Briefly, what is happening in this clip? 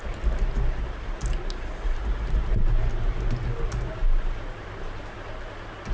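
Typing on a laptop keyboard: scattered, irregular keystrokes.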